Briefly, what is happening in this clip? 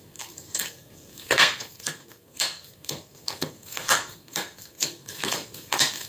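Hero Realms playing cards being laid and snapped down onto the table one after another.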